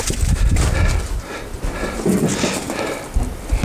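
A dog giving short, faint high-pitched whines, over knocks and shuffling on gravel.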